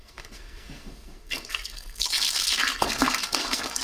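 Chilled water pouring from a plastic gallon jug into a plastic fermenting bucket of wort, splashing as it lands; the pour starts about one and a half seconds in and grows louder. The cold water is being added to cool the hot wort.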